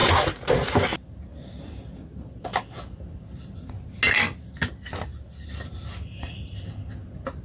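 Thin wooden birdhouse kit pieces being handled and set down on a hardwood floor: a rustle of the kit box at the start, then scattered light clacks and knocks of wood on wood and floor, the loudest about halfway through.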